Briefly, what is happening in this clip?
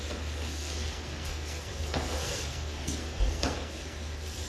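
Paint pad rubbing along drywall just under metal ceiling trim, which is held out from the wall with a drywall taping knife, with occasional light clicks from the trim and knife.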